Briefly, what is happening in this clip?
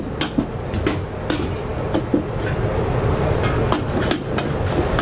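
Metal spatula striking and scraping a steel wok during a pad thai stir-fry.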